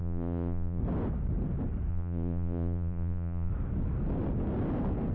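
Loud, gusting wind buffeting on an action camera's microphone while riding an electric bike at speed.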